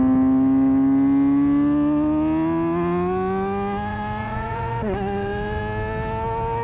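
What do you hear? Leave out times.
2009 Kawasaki ZX-6R's 600 cc inline-four engine at high revs on track, heard from on board.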